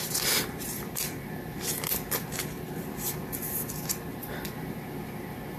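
A Pokémon trading card being slid by hand into a clear plastic card sleeve: a faint soft rustle of plastic, then two light ticks a second apart.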